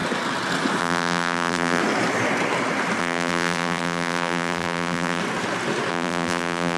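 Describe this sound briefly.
Märklin model trains running on the layout: a steady rolling noise of metal wheels on track and small motors.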